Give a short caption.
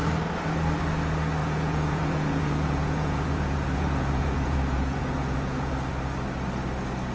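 Isuzu KB300's 3.0 turbo-diesel engine and stock exhaust, heard from beneath the pickup while driving.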